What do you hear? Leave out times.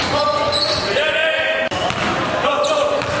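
A basketball bouncing repeatedly on an indoor gym court during play, with players' indistinct calls and chatter echoing in the large hall.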